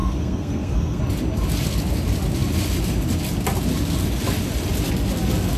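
Inside an R46 subway car running through a tunnel: a steady rumble and rush of wheels on the rails. A hiss swells about a second in, and a couple of sharp clicks come from the track near the end.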